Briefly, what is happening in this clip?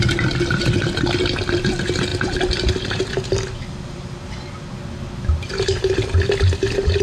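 Homemade banana vinegar poured from a glass bottle into a large glass jar of toasted eggshells, a steady pour whose tone rises slowly as the jar fills.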